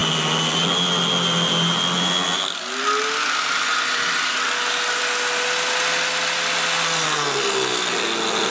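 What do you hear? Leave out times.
Angle grinder with a cutting disc sawing through the plastic seam of a sealed washing-machine tub, its motor whine wavering up and down in pitch as the disc works along the cut.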